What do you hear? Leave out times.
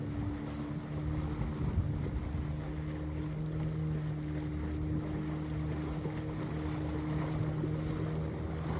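Small motorboat's outboard engine running steadily.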